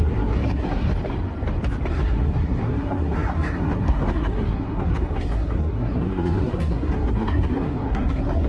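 Passenger train coaches rolling past close by: a loud, steady rumble of wheels on rail with irregular clacks and rattles.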